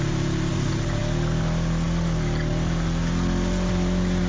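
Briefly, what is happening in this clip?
Polaris RZR 900S side-by-side's twin-cylinder engine running on the throttle as it drives a dirt trail, its pitch rising and falling with speed, heard from inside the open cab.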